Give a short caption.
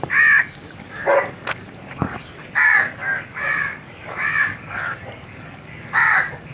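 Birds calling.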